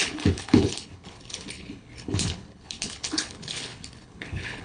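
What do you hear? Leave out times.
Crinkling and tearing of the wrapping layers being peeled off an L.O.L. Surprise Under Wraps toy ball: many quick rustles and crackles.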